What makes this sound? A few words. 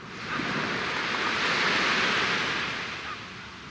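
waves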